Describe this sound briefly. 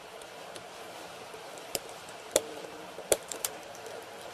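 Scattered small clicks and taps of metal and plastic as a 2.5-inch laptop drive in its metal caddy is pressed into the laptop's drive bay and connector and nudged with a plastic pry tool.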